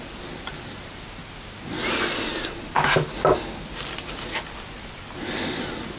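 Mounted card photo prints being handled in a pine presentation box packed with wood-wool shavings: a rustle of card against the shavings, then two sharp taps about half a second apart, then another softer rustle near the end.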